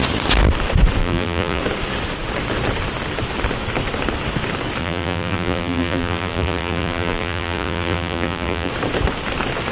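Steady rain falling, with a brief cluster of loud knocks about a second in.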